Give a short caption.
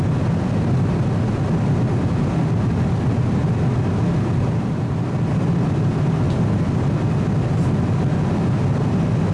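Economy cabin noise of a Boeing 777-200ER at cruise: a steady low rumble of airflow and engines that does not change.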